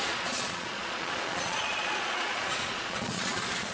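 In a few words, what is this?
packaging machine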